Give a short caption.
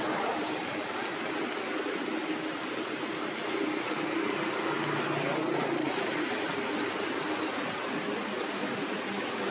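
Steady outdoor background hiss.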